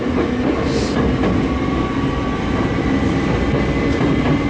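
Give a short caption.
Hankyu 5300 series electric train running, heard from inside the passenger car. The traction motor and gear whine rises slowly in pitch as the train gathers speed, and the wheels click over rail joints.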